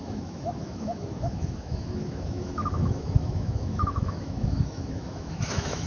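A bird calling outdoors: four short rising chirps, then two quick runs of higher, rapid notes, over a steady low wind rumble on the microphone. Near the end comes about a second of rustling noise.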